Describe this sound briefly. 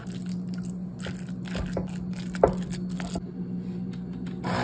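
A metal spoon scraping and clicking against a ceramic bowl as soft roasted shredded pumpkin is mashed, with sharp taps scattered through and a steady low hum underneath.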